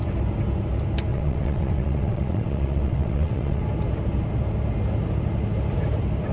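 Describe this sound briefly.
Peterbilt 579 semi-truck driving: a steady low engine and road rumble, heard from inside the cab.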